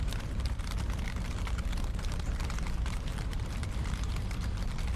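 Wind buffeting the microphone with a heavy low rumble, mixed with rain pattering in many small sharp ticks.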